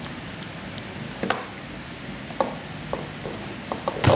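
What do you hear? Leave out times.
Scattered small plastic clicks and taps as a rocker switch and its wire connectors are handled and pressed into the plastic base of an Imarflex coffee maker.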